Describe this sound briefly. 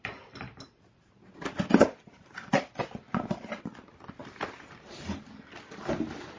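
A cardboard box being slit open with a knife and its flaps and lid handled: irregular scraping and slicing noises with scattered knocks of cardboard.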